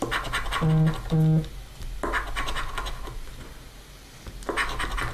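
A paper scratch-off lottery ticket being scratched with a round scratcher, in three bouts of quick strokes with short pauses between. Two short low hummed notes come about half a second in.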